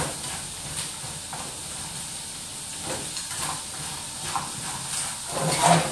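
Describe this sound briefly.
Garlic frying in a little oil in a frying pan: a steady sizzle.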